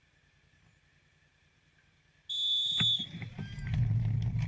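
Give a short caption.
Wind rushing over a handlebar-mounted GoPro as a road-bike race pack gets under way.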